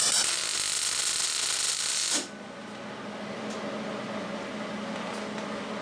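Electric arc welding on a steel frame: a loud, dense crackle of the arc for about two and a half seconds that stops abruptly. A steady low hum carries on after it.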